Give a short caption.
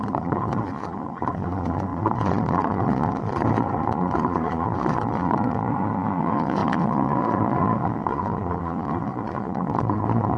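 ATV engine running under a rider's throttle, its pitch rising and falling as it climbs and slows along a rough trail.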